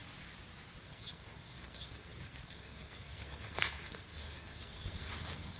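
Near-quiet outdoor background: a low rumble and a few faint, short, high chirps. One sharp click comes about three and a half seconds in, with a softer one a second later.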